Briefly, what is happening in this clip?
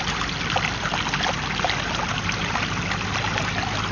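Small mountain stream running over rocks, a steady trickling and babbling.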